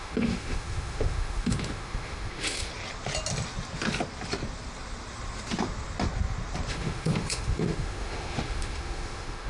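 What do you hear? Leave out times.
A steel garage-door extension spring and its wire end hook being handled on a wooden bench: irregular metallic clicks and clinks.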